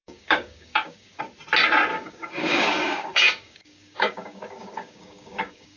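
Cast-iron parts of a Rapidor power hacksaw vise knocking and sliding against each other as they are handled: a few sharp clanks, about a second and a half of metal scraping, another clank, then lighter clinks.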